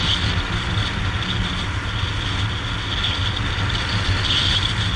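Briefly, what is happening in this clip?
Honda Dazzler motorcycle engine running at road speed, with wind rumbling on the action-camera microphone.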